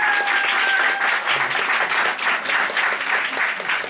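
Audience applauding, with dense, irregular clapping throughout. A drawn-out voice trails off, falling slightly in pitch, during the first second or so.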